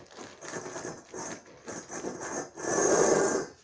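A broom handle scraping and stirring dry kibble around in a stainless steel dog bowl while a puppy eats from it, in a run of rattling scrapes with the loudest, longest scrape about three seconds in. This is a food-aggression test, and no growl is heard.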